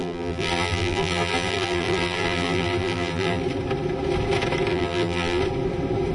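Hurricane wind and driving rain buffeting a vehicle, heard from inside, with rain spattering on the windshield; a gust swells up about a second in, with a single sharp knock.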